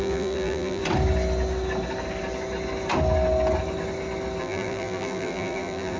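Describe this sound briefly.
HEM VT100HLM-60 vertical bandsaw running idle, a steady machine hum with no cut being made.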